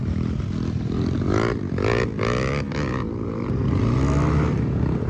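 Several small motorcycles running along a rough trail, their engines steady and close. The engine note swells in bursts in the middle and climbs in pitch a little later as a bike speeds up.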